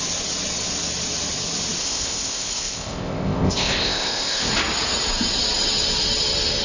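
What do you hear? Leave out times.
Maoxing MX700-1200 vacuum forming machine running with steady machine noise.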